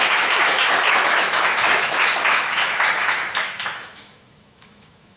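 Audience applauding: a round of clapping that fades out about three and a half seconds in.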